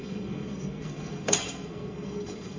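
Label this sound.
ruler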